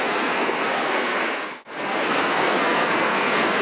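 Loud, steady rush of whitewater from a mountain waterfall and the rapids below it, briefly dipping just under two seconds in before carrying on.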